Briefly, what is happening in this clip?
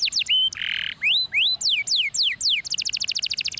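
Domestic canary singing.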